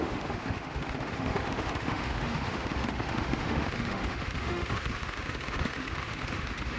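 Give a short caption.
Wind buffeting the camera microphone on a KTM Duke 390 cruising at about 80 km/h, with the bike's single-cylinder engine running underneath.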